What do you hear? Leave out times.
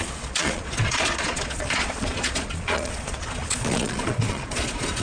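Hands working with cables and connectors in a desktop PC case, making scattered plastic and metal clicks and knocks.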